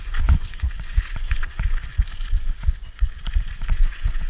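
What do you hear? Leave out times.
Rigid 1990 Peugeot Hurricane mountain bike riding fast over a dirt and gravel trail: knobby Michelin Wildgripper tyres crunching and hissing on loose dirt, with the frame rattling and clicking and the jolts coming through as dense, irregular low thumps.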